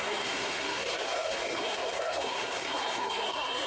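Theatre audience applauding and laughing, with a few voices calling out.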